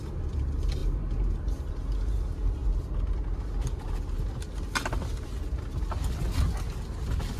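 Jeep Gladiator being driven along a rough dirt trail: a steady low rumble of drivetrain and tyres, with a few sharp knocks from the rough ground.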